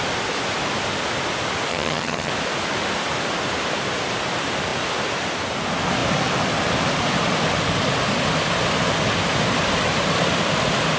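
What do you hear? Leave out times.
Mountain creek rushing and splashing over rocks in a steady, even roar of white water.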